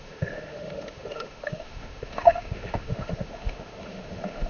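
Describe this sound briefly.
Muffled underwater water movement and bubbling, heard through an underwater camera housing, with irregular low thumps and a few sharp knocks as swim fins kick and churn the water near the surface.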